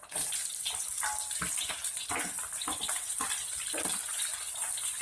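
Hot oil in a wok sizzling as chopped chilli, shallots and garlic go in with frying grasshoppers, the sizzle starting about a third of a second in and broken by irregular crackling pops. The crackle (krisik-krisik) is the sign that the grasshoppers are fried dry.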